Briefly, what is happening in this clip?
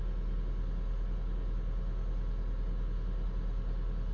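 Toyota Hilux 2.4 L 2GD-FTV four-cylinder turbodiesel running steadily at idle during a forced DPF regeneration, heard from inside the cab.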